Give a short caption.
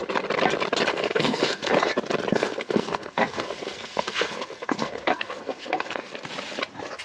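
Wooden spoon stirring chopped greens in a pot of boiling water, knocking and scraping again and again against the metal pot.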